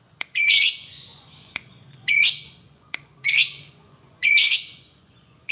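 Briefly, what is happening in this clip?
A lovebird calling.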